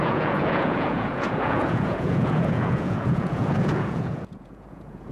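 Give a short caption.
Pilatus PC-21 turboprop aircraft passing close by: a loud, dense rumble right after their falling engine tone dies away.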